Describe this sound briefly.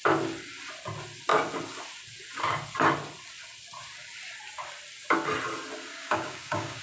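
Wooden spatula stirring and scraping chicken pieces in a non-stick frying pan, a series of irregular scrapes and soft knocks.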